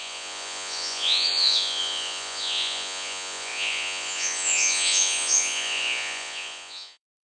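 Birds calling, many short high chirps and whistles, one of them a rising-then-falling slide, over a steady hiss of outdoor ambience. It cuts off suddenly near the end.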